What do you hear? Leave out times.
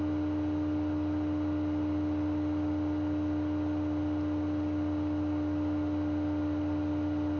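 A steady hum with one strong mid-pitched tone and fainter tones above it.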